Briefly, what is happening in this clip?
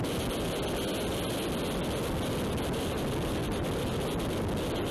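Steady rush of wind over the microphone of a Yamaha Tracer motorcycle at highway speed, about 130 km/h.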